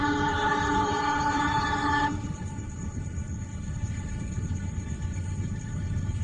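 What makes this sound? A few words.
train horn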